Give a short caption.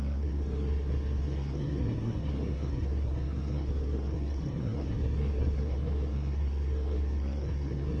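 De Havilland Canada Dash 8-100's twin turboprop engines and propellers heard from the flight deck on approach: a steady low drone with several constant tones above it, holding even throughout.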